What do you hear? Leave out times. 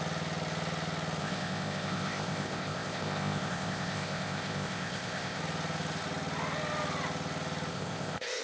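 Portable bandsaw sawmill's engine running at a steady speed.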